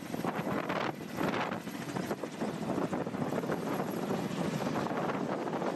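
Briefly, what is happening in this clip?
Kamov Ka-32 coaxial-rotor helicopter flying overhead, its rotors and engines running, mixed with wind noise on the microphone.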